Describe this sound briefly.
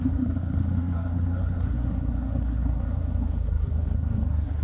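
Motorcycle engine pulling away and riding through city streets, a steady low drone that runs through the upshifts.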